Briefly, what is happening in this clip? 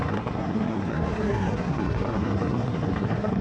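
In-car sound of a classic Formula Ford's Ford Kent 1600 four-cylinder engine at racing speed.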